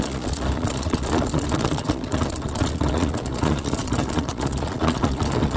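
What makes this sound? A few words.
vehicle on gravel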